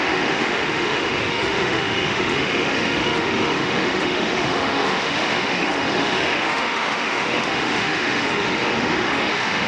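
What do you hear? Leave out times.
A fighter jet's engine, loud and steady, as the jet flies slowly overhead.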